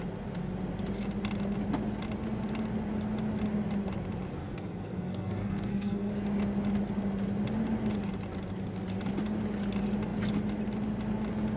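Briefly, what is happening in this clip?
Class C motorhome's engine heard from inside the cab, running with a steady low note while the rig creeps across a dirt lot.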